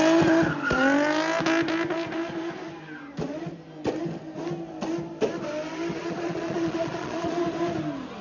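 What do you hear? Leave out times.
Nissan 350Z's V6 engine revving hard while the car does donuts.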